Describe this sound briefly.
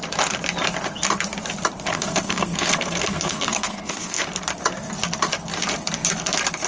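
Packet of pancake and waffle mix crinkling as it is squeezed and shaken to empty the powder into a glass mixing bowl: a rapid, irregular run of crackles.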